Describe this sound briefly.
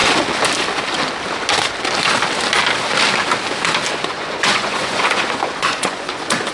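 Machete chopping dry fallen branches for firewood, with many irregular sharp cracks and snaps of dry wood over a constant crackle of dry undergrowth being trampled and pushed through.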